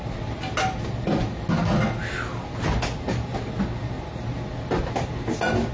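Kitchen clatter: a run of irregular knocks and clinks, about eight in all, as cookware and utensils are handled and set down. The loudest knock comes a little under two seconds in.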